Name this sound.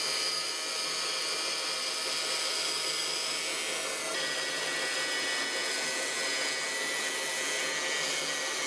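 bandsaw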